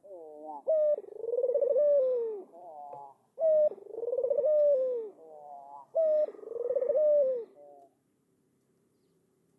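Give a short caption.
White Barbary (ringneck) dove cooing.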